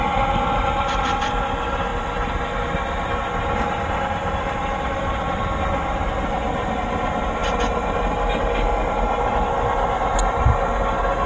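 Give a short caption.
Diesel locomotive engine sound from an HO-scale F7's DCC sound decoder, running steadily at an even pitch.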